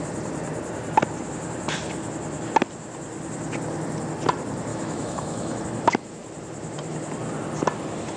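Tennis racket striking the ball on alternating forehand and backhand volleys: four sharp pops about every second and a half, with fainter knocks of the ball between them, over a steady low hum.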